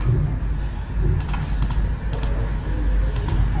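Several faint computer mouse clicks, some in quick pairs, over a low steady room hum.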